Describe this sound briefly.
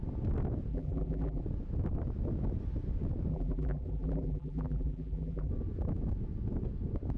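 Wind buffeting the microphone of a camera on a moving bicycle.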